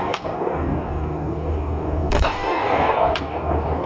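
A single shot from an AR-15 rifle about two seconds in, followed by a long fading echo. A fainter sharp click comes near the start and another about a second after the shot.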